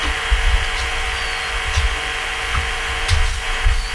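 Steady electrical hum on the broadcast line during a pause in speech, with a few soft low thuds.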